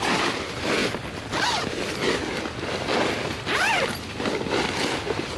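Tent zipper pulled along a nylon side vent panel in a run of short rasping strokes as the panel is unzipped and lowered.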